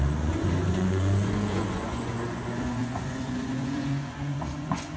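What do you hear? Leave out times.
Island Line Class 483 electric train, ex-London Underground 1938 Tube Stock, pulling away from the platform. Its traction motors whine and rise steadily in pitch as it gathers speed over a rumble of wheels on rail.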